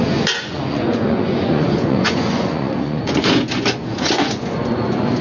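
A few sharp metal knocks and clanks from hand tools working on a scrapped air-conditioner condensing unit as it is taken apart, over a steady background rumble.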